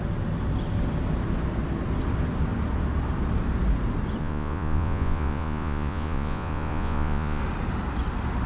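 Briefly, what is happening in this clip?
Diesel engine of a loaded Mack CL700 log truck running at low speed as the truck and its pole trailer of logs roll past.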